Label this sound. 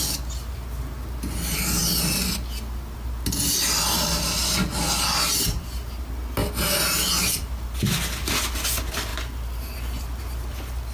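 whetstone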